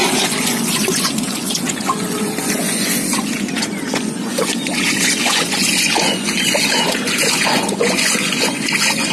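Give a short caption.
Shallow muddy water splashing and trickling as a steel bowl is dipped into a ditch and lifted out, water dribbling off its rim, with many small splashes and clicks.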